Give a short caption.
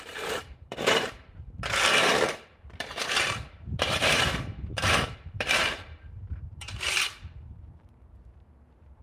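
A metal hand tool scraping the heated top layer of asphalt off a speed bump, in runs of repeated scratchy strokes with short pauses between the runs, over a low steady rumble.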